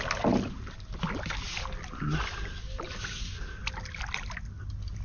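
Water lapping against a small fishing boat, with a few scattered small knocks and clicks.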